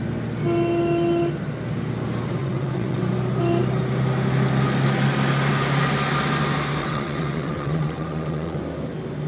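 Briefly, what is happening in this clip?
Steady engine and road noise heard from inside a moving car's cabin.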